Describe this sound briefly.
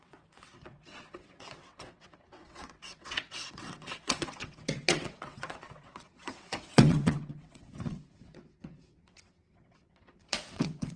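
Plastic wrap being crinkled and torn off a new Brita water filter pitcher.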